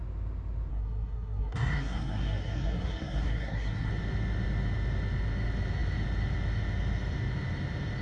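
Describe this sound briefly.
A low steady rumble.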